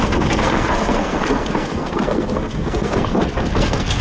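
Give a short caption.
Titanium hardtail mountain bike riding a dirt forest trail: steady wind rush over the action camera's microphone mixed with tyre rumble and the clatter and knocks of the bike over stones and roots.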